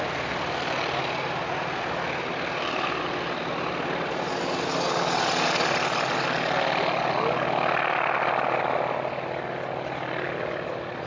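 North American T-28S Fennec's supercharged Wright R-1820 nine-cylinder radial engine and propeller under power as the aircraft climbs away, swelling to its loudest about seven and a half seconds in, then fading.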